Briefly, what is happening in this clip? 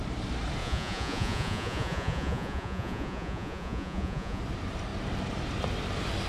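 City street traffic: a steady low engine rumble, with vehicles passing now and then.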